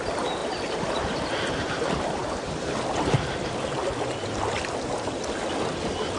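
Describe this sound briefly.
Steady rush of river water flowing past and around a wader standing in the current.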